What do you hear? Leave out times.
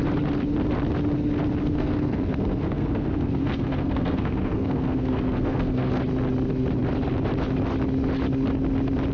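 Kawasaki Z750's inline-four engine through an Akrapovic exhaust with the dB killer removed, running steadily at highway speed.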